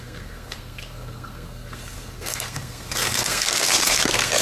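Takeout food packaging being crinkled and rustled. A dense, loud crackling starts about three seconds in and goes on for a couple of seconds.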